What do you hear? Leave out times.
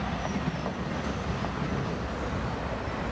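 EG2Tv "Ivolga 3.0" electric multiple unit passing at speed: a steady rush of wheels rolling on rails.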